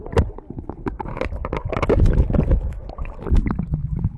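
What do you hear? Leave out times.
Water sloshing and splashing around a camera bobbing at the surface, its microphone dipping in and out of the water, with muffled gurgling and many sharp splashy clicks.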